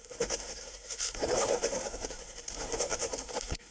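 Pencil scratching on paper in quick, irregular strokes, as of sketching and hatching lines. It cuts off suddenly just before the end.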